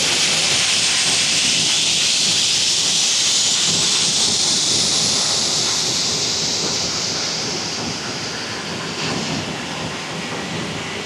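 CFM56-5B turbofan being motored by its air starter for a FADEC ground test, heard from inside the cockpit. A rush of air comes up at once and slowly eases, under a faint whine that climbs steadily in pitch as the rotor spools up.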